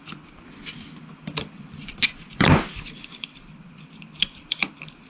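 Small clicks and taps of an HO-scale Life-Like model locomotive's motor, drive shaft and chassis parts being handled and pressed together, with one louder knock a little under two and a half seconds in.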